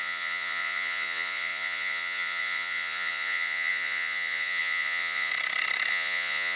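Small gamma-type walking-beam model Stirling engine with belt-driven generator running fast and steadily: a continuous high-pitched whirring rattle from its flywheel, beam linkage and pistons, the engine vibrating hard on its base. The owner puts the high speed down to an oversized alcohol flame and says the flywheel seems out of balance.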